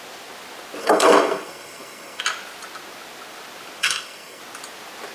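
Compression tester gauge and hose being handled and coupled together: a short scraping rustle about a second in, then a few sharp clicks, the loudest about four seconds in.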